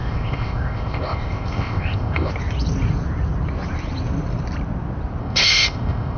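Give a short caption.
Fly rod casting: faint scattered ticks while the line is false cast.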